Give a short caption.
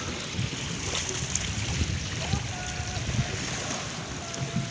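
Small waves lapping on a pebbly beach: a steady wash of water at the shoreline.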